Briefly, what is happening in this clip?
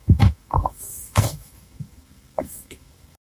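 Plastic figure parts being handled on a tabletop.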